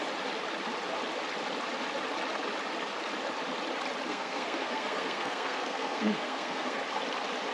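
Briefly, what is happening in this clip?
Steady rushing of a river's flowing water over rocks in the shallows.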